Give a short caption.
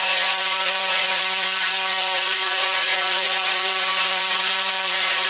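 T-Motor U13 100kV brushless motor spinning a 29-inch three-blade carbon propeller at full throttle on a test stand: a loud, steady drone with a constant low hum and whine over a rush of air, holding the same pitch throughout.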